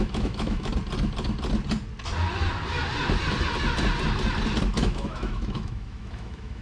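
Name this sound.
car engine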